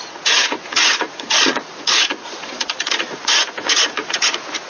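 Hand ratchet clicking in short bursts, about two a second, as its handle is swung back and forth to loosen the battery hold-down bolt.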